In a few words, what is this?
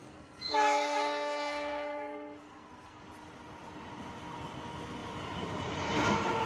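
train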